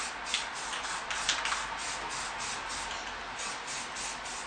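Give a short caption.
Aerosol can of filler primer spraying onto bare metal in quick, repeated short bursts, with a few pauses between runs.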